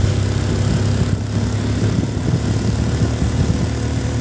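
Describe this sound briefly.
Motorcycle engine running steadily while the bike rides along at an even speed, over rushing wind and road noise.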